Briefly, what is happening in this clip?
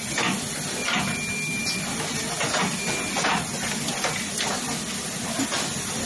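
Automatic laser marking machine running.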